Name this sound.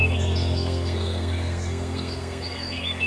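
birdsong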